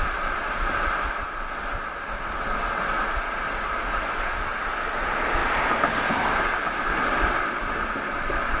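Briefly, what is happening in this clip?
Steady road noise from a 2005 Mercedes-Benz E320 CDI turbodiesel sedan driving at highway speed, picked up by a microphone mounted outside the car: continuous tyre roar and wind rush.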